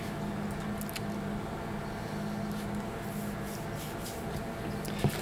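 Steady low hum with a few faint clicks.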